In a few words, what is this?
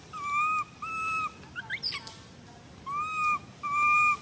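baby monkey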